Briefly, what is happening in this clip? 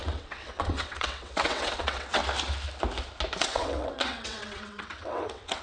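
Plastic blister packaging and cardboard toy boxes being pulled apart and handled, giving irregular crackles, clicks and taps.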